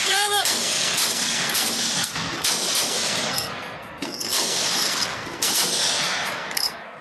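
Rapid gunfire at a shooting range, shot following shot with hardly a gap. It eases briefly about three and a half seconds in and thins out near the end.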